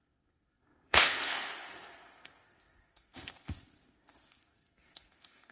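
A single gunshot about a second in, a sharp crack that trails off over about a second. A couple of fainter knocks and some light rustling follow.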